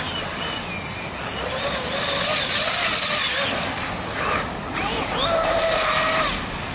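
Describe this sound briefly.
Electric outboard motor of a Mystic 29 RC racing boat (Graupner outboard with a UL1 motor on a 4S battery) whining at speed across the water. The pitch rises and falls as the throttle is worked through runs and turns, with several louder stretches and quieter dips between them.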